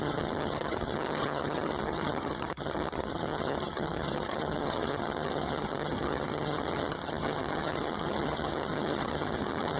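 Steady wind noise buffeting the microphone, a continuous low rush with no distinct events.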